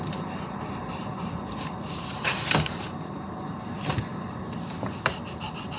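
Wooden pencil sketching on sketchpad paper: light, scratchy strokes, with a few sharper scrapes.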